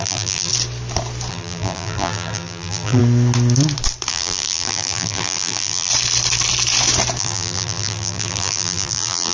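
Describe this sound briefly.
Clear plastic shrink-wrap being peeled off a DVD case and crumpled in the hand, crinkling and crackling throughout.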